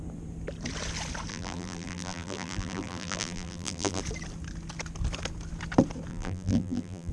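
Hooked porgy (scup) thrashing at the surface beside a kayak, its splashing starting about half a second in with many small sharp splashes. A sharp knock about six seconds in, then a few more knocks as the fish is handled.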